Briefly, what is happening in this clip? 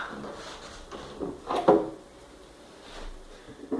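Handling noise from a dance-pad bar frame and its plywood base being shifted into place.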